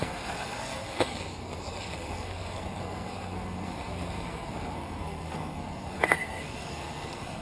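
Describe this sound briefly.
1/8-scale electric off-road RC buggies running on a dirt track.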